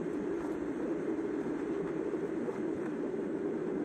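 Steady cabin noise of a car on the move, road and engine noise heard from inside.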